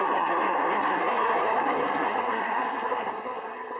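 Blasted rock from a quarry bench blast sliding and pouring down as rubble, a steady rushing rumble that fades over the last second or so.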